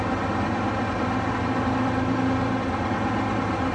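Detroit Diesel 71-series two-stroke diesel engine of a school bus turning over and catching, then running. Air got into the fuel line when an injector was swapped, so the engine is hard to start.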